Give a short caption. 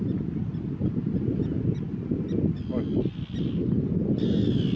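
Wind rumbling on the microphone.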